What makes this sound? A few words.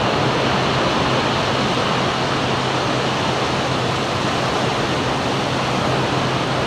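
ocean waves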